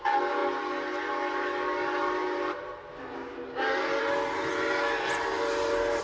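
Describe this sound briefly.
Steam locomotive whistle sounding two long blasts, several tones at once.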